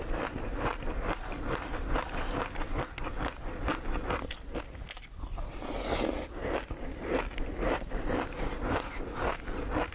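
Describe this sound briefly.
A person chewing mouthfuls of small hard seeds close to the microphone: a dense run of sharp crunches and crackles as the seeds break between the teeth.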